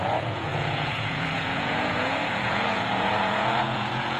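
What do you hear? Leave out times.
Many demolition derby cars' engines revving at once, their pitches rising and falling over one another as the cars accelerate and back up across the dirt.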